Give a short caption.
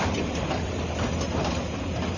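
Komatsu JTHB210 hydraulic breaker on a Komatsu PC210 excavator hammering rock in a rapid, steady rattle of blows over the running diesel engine.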